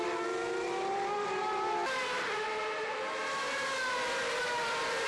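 Superleague Formula race car's V12 engine running at high revs on a wet track. Its note holds steady, changes abruptly about one and a half seconds in, then slowly falls in pitch.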